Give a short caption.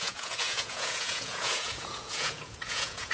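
Footsteps crunching through thick dry fallen leaves on a forest trail, at a steady walking pace.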